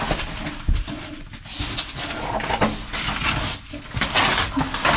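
A caver's clothing and boots scraping and shuffling against clay and rock while he wriggles into a tight cave squeeze, in irregular bursts that grow busier in the second half.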